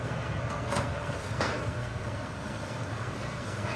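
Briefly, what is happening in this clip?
Bakery production machinery running with a steady hum.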